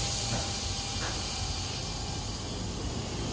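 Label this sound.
tram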